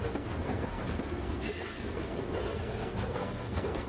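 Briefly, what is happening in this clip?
Freight train of covered hopper cars rolling past close by.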